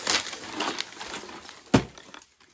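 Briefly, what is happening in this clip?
Gift wrapping paper tearing and rustling as a present is unwrapped.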